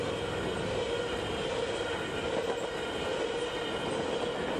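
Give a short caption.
EMD SD60E diesel locomotive rumbling as it approaches.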